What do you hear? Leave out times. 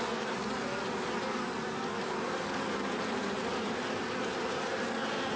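Many bees buzzing together in a beehive: a steady, dense hum of overlapping wing-beat tones that waver slightly in pitch, with no pauses.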